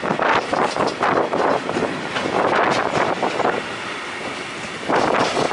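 Freight train rolling past, mixed with strong wind gusts buffeting the microphone. The noise comes in uneven surges, easing for about a second around three and a half seconds in before picking up again.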